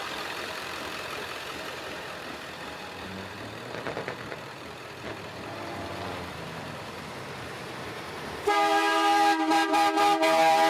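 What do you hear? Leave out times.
Semi-truck air horns.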